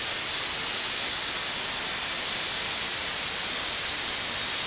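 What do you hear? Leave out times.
CNC plasma torch cutting 10 mm steel plate: a loud, steady hiss from the plasma arc.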